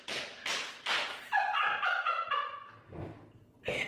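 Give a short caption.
Women laughing hard.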